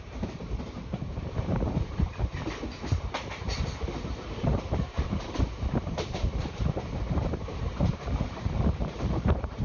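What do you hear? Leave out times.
Passenger coaches of an express train running along the track, with steady wheel clatter and knocking over the rails, heard from an open coach door.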